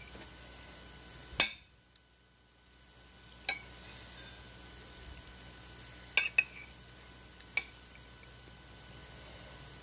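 Metal spoon clinking against a ceramic plate and soup bowl while mixing soup into rice: about six sharp clinks spread out, the loudest about a second in, over a steady low hiss.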